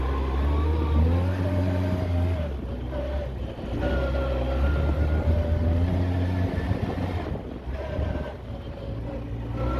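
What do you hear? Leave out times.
Polaris ATV engine running while riding, its pitch climbing and falling several times as the throttle is opened and eased off.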